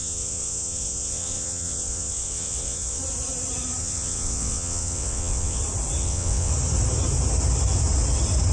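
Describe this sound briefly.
A steady, high insect chorus with the faint, wavering buzz of honeybees flying around the flowers.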